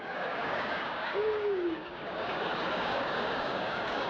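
Studio audience laughing hard, starting just after the punchline. One short hoot-like voice rises and falls above the laughter about a second in.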